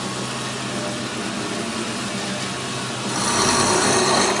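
Concrete cylinder end grinder's motor running with a steady hum. A little past three seconds in, a louder, harsher high-pitched grinding sound joins as the grinder disc, fed in by hand, starts cutting the ends of the concrete cylinders.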